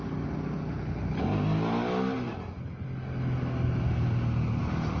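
Hyosung GT650R's V-twin engine accelerating, its pitch rising for about a second, then dropping back near the three-second mark and running steady.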